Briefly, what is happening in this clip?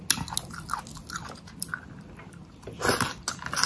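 Close-miked chewing and mouth sounds of a person eating sisig and rice by hand: irregular wet clicks and smacks, with a few louder crunches.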